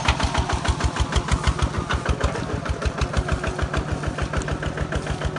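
Engine of a two-wheel walking tractor running steadily, with a rapid, even beat of firing pulses and a low hum.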